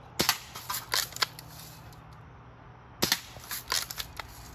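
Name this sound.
BB gun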